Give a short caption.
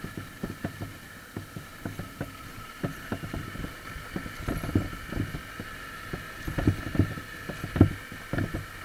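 Dirt bike ridden over a rocky gravel track: a steady, muffled engine drone with many knocks and thuds from the wheels and suspension hitting stones and bumps.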